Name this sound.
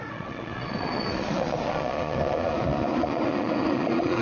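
siren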